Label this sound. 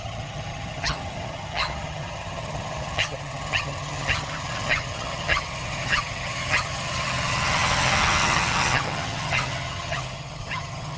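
dog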